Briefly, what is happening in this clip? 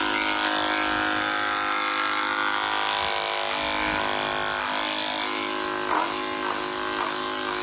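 Electric horse clipper running with a faint, steady hum as it trims the horse's winter coat on the face.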